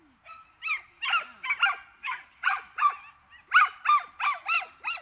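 High-pitched dog barking: a quick string of short barks, roughly two a second, starting about half a second in.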